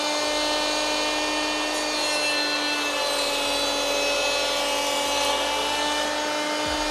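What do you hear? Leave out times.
Bosch GHO 26-82 D electric planer, set up as a stationary planer, running at speed with a steady high motor whine while a wooden strip is fed along its V-groove to chamfer the edge, with cutting noise over the whine.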